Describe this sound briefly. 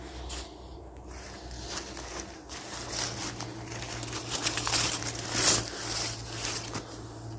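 Irregular footsteps and rustling through leaf litter and undergrowth in woodland.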